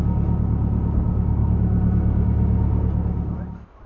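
Boat's machinery running with a steady low hum, fading out just before the end.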